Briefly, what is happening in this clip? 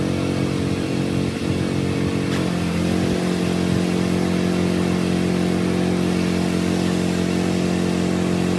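Small gasoline engine of a pressure-washing rig running steadily at a constant speed.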